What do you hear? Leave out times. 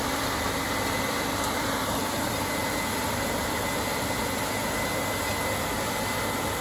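Combine harvester running steadily at working load while cutting soybeans: an even machine drone with a few faint steady tones.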